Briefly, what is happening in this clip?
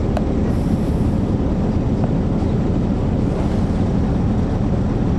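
Caterpillar C13 ACERT six-cylinder diesel of an MCI D4500CL coach running steadily, heard from inside the bus as an even, deep rumble.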